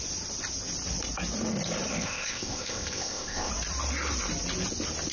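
Eating sounds of people eating rice and pork liver curry by hand: chewing and lip-smacking with scattered sharp clicks, over a steady high hiss.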